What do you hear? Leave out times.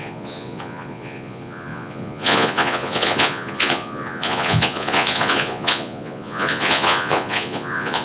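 Plastic packets crinkling and rustling as they are handled, in irregular bursts with short pauses.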